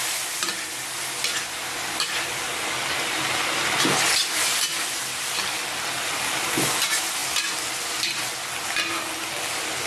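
Octopus and vegetables sizzling in a hot wok while being stir-fried with a metal spatula that scrapes and clinks against the pan every second or so. The sizzle breaks off briefly near the end.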